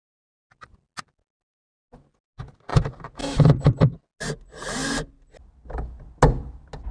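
Plastic interior trim being handled and pressed into place on a car's roof lining around the overhead console: an irregular run of short clicks and knocks with a brief rustle of handling, starting a few seconds in.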